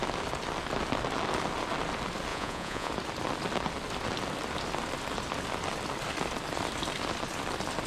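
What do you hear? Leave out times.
Steady rain falling and pattering on surfaces, with many small drop ticks.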